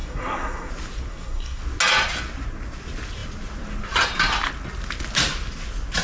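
Footsteps on the shrine grounds: slow, uneven steps, about one a second, the loudest about one and a half seconds in, over a low steady rumble.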